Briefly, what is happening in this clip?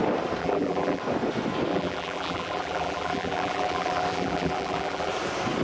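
Caterpillar D8N crawler dozer's diesel engine running under load, with its tracks clanking and knocking over broken rock.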